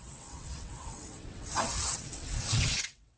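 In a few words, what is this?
paper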